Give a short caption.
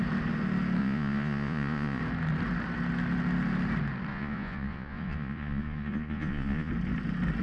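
Tube-frame off-road race buggy's engine heard from on board, running hard at racing speed with the rattle and rush of driving over dirt.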